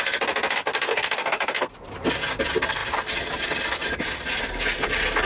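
A fast, even run of clicks, about ten a second, for about two seconds. Then, after a short pause, hand rubbing and scraping on a segmented wooden ring, with small scattered clicks.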